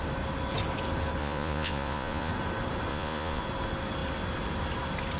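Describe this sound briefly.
A steady machine hum over a low rumbling noise, with a few sharp clicks scattered through it.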